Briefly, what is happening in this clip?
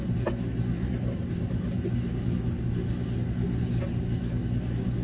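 A steady low mechanical hum, with a few faint clicks.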